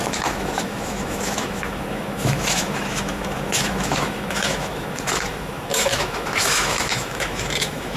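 Folded origami paper being handled and creased by hand: scattered crisp crackles and taps, the loudest about four and six seconds in.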